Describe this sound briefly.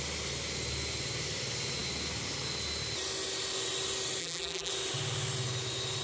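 Electric hand mixer running steadily, its beaters churning cake batter in a plastic bowl.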